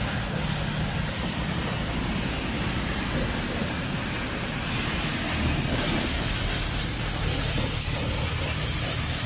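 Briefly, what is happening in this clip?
Car wash pressure wand spraying water onto a car's engine bay.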